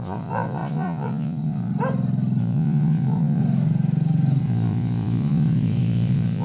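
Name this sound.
motorbike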